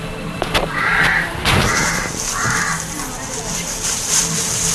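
A crow cawing in short harsh calls, about four of them. A single sharp knock about two seconds in is the loudest sound.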